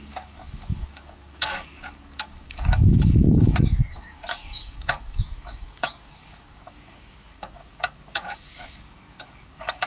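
Irregular small clicks and taps from hand work with a small tool, with a short, loud low rumble about two and a half seconds in.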